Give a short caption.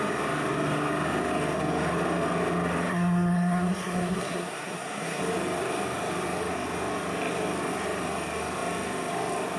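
Many fountain jets splashing steadily into the water of the basin, a dense rushing hiss.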